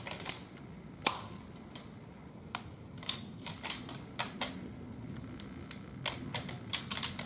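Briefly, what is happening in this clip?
Footsteps through dry forest litter: irregular crunching and sharp snaps of twigs and brush, a few of them louder, over a soft steady rustle.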